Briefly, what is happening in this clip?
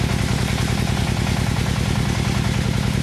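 An engine running steadily at an even speed.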